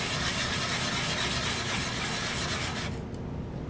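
Hand sanding: a cast resin binocular housing half rubbed back and forth on a sheet of sandpaper laid flat on the bench, a steady scraping that stops about three seconds in. The part is being flattened, its raised high spots taking the most abrasion.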